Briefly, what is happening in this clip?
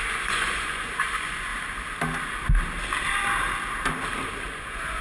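Ice hockey rink ambience, a steady wash of arena noise with distant voices, broken by sharp close knocks on the bench.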